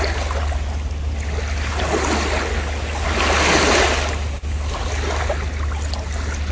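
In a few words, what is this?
lake waves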